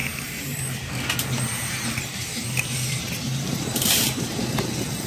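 Small electric motors of a radio-controlled Komatsu PC1250 model excavator running as the boom and bucket move, a low hum that shifts in pitch from moment to moment. A short gritty scrape about three and a half seconds in as the bucket digs into the dirt.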